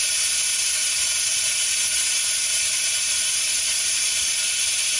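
Compressed-air venturi coolant vacuum tool hissing steadily as shop air rushes through it, pulling a vacuum on the engine's cooling system before the refill.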